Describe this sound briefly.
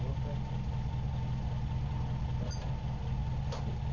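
1978 Mitsubishi Celeste's 1.6-litre four-cylinder engine, breathing through twin Dell'Orto dual-barrel carburettors and an open exhaust with a Remus muffler, idling steadily.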